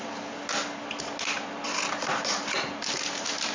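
Foil trading-card pack wrapper crinkling and cards being handled: a run of small crackles and clicks that starts a little under a second in.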